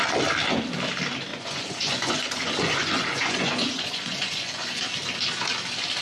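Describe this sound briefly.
Water from a shower hose running into a plastic basin full of laundry, a steady splashing rush.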